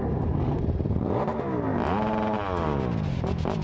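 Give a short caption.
Motorcycle engines, dirt bikes among them, revved again and again at a standstill.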